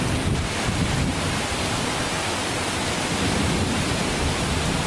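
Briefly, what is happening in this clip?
Heavy rain pouring down in a steady, loud hiss, a summer downpour heavy enough to flood the yard.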